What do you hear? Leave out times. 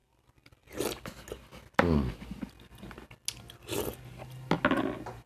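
A man chewing and eating boiled oxtail close to the microphone, with a spoon working in a plastic bowl.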